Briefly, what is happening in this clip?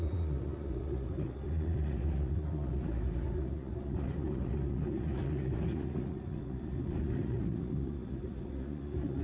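Solaris Tramino S105P low-floor tram running on its rails.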